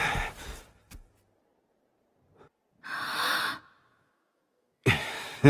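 Heavy breathing of a wounded, exhausted man: three long, deep breaths, one at the start, one about three seconds in and one near the end, with silence between them.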